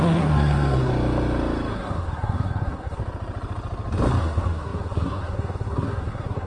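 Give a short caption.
Yamaha XT250's single-cylinder engine idling.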